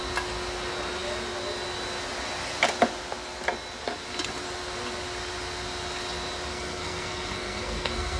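Steady mechanical hum of a running machine, with a few sharp clicks and taps between about three and four and a half seconds in.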